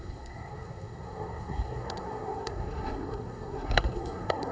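Steady low outdoor rumble with a faint steady high tone, broken in the last second and a half by three sharp clicks, the first the loudest.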